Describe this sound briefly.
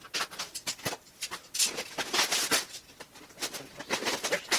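Utility knife slitting packing tape and plastic wrap along the seam of a cardboard box: a series of short, uneven ripping strokes, one after another.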